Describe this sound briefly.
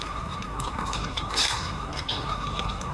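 Close-miked chewing of crispy deep-fried pork knuckle: irregular sharp crackling crunches of the fried skin as it is bitten and chewed, bunched in clusters.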